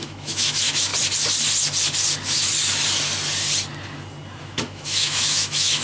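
A cloth scrubbing over the ink-coated mesh of a wooden-framed screen-printing screen, in quick rubbing strokes for about three seconds, then a short lull with one small tap, then more rubbing. The ink building up on the screen is being wiped off so the prints stay clean and sharp.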